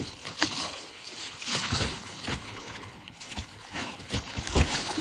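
Irregular faint clicks and crunches of a child's scissors squeezing at a thick pumpkin stem, with rustling of the vine leaves around it.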